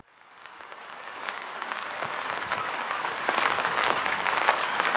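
Audience applause, many hands clapping, fading in after a sudden cut and growing steadily louder.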